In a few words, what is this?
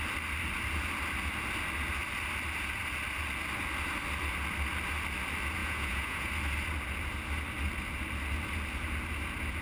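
wind noise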